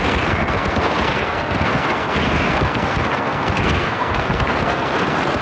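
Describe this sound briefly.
Wind buffeting the microphone over the steady rush of water and outboard motor of a Blackjack 224 center-console boat running past at speed.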